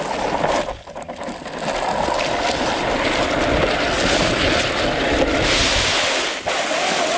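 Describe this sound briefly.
Traxxas Rustler 4x4 electric RC truck driving over a dirt and leaf-covered trail, heard from a camera mounted on its roof: steady motor and drivetrain noise with wind rushing over the microphone and knocks from bumps.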